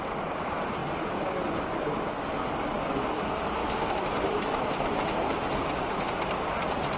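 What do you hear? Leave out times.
A model freight train rolling past on the layout, its wheels clicking over the track, over a steady background hubbub of people talking in the room.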